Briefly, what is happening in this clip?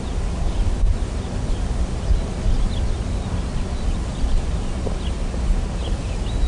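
Wind buffeting the microphone in uneven low rumbling gusts, with short high bird chirps scattered throughout.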